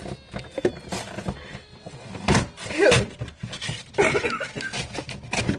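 Irregular small clicks and crackles from rotting rhubarb in a refrigerator, with a louder knock about two and a half seconds in.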